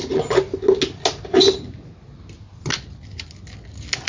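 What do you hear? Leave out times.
Machete blade scraping, prying and cutting at a plastic bucket wedged inside set concrete, with irregular cracks, knocks and scrapes as the plastic mould is broken free of the cast stove.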